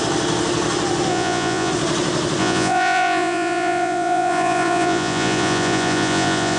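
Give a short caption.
An engine running steadily.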